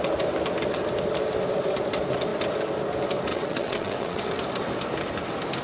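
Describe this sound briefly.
O scale model trains running on the layout's track: a steady rumble with rapid clicking of wheels over the rails and the hum of the locomotives.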